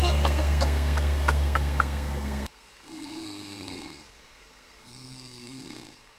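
A loud, steady low drone with a few swishes and clicks cuts off suddenly nearly three seconds in. Then a person snores twice, each snore lasting about a second.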